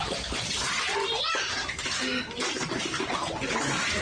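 Water pouring from plastic bottles and splashing into a plastic basin as the bottles are rinsed.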